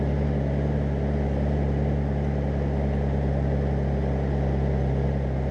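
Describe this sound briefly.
Zetor 10145 tractor's diesel engine running steadily under way while towing a loaded slurry tanker, heard from the cab.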